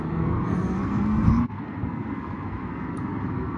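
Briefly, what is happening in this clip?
Low rumble of wind on the microphone with a distant motor droning.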